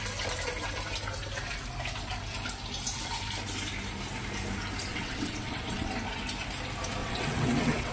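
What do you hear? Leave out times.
Sabudana vadas deep-frying in hot oil in an iron kadhai.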